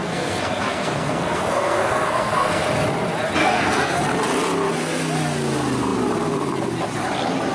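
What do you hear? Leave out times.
Cars and trucks accelerating away one after another, their engines revving up and dropping in pitch through gear changes.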